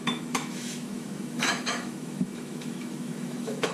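Measuring spoon clinking and scraping against a container of cornstarch and a saucepan while cornstarch is scooped in: a couple of light clicks, a short run of scrapes about one and a half seconds in, and another click near the end.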